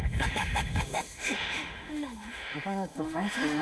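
People talking indistinctly, louder in the first second, over a steady low rumble of wind on the microphone.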